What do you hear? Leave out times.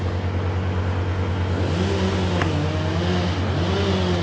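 Wood chipper's engine running steadily at the ground.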